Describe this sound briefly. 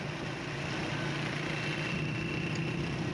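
Small motorcycle engines running steadily at road speed, a constant hum under a rushing noise.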